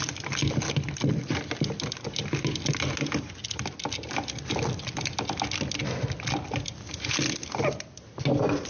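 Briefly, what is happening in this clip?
Irregular clicking, rattling and rustling as gloved hands handle a GFCI receptacle and its wires at the wall box.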